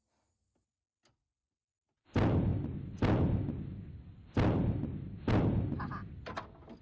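Four heavy hammer blows on a ratchet handle, roughly a second apart, then a lighter knock, shocking loose a 3/4-inch bolt that is on really tight.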